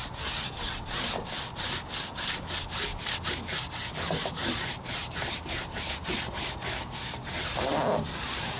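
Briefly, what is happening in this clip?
Soft-bristled in2detailing tyre dressing brush scrubbed back and forth over a car tyre's rubber sidewall, spreading tyre dressing.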